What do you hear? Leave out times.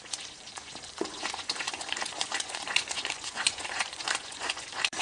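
Thick moong dal halwa mixture of milk, water and khoya bubbling and popping in a pan while a wooden spatula stirs it, with many small sharp pops. The mixture is thickening, the stage at which it starts to spit.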